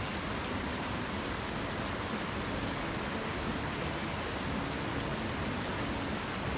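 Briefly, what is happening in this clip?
Mountain headwater stream rushing over rocks and small cascades: a steady, even rush of water with no break or change.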